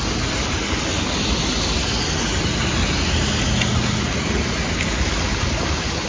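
Rain runoff rushing steadily through a street storm drain grate as debris is scraped off it with a boot. A single dull thump near the end.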